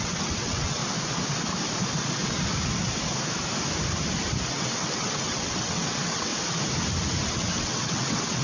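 Steady outdoor hiss with wind rumbling unevenly on the microphone.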